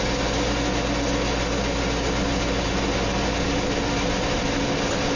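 Steady hum of the air fryer's fan running, with one light click of metal tongs against the steel basket about a third of half a second in.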